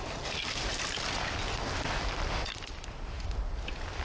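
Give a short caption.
Dry wood being broken and handled.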